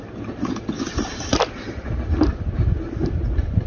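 Handling noise from a phone being fitted onto a tripod: low rubbing and bumping against the microphone, with a sharp click about one and a half seconds in and a softer click about a second later.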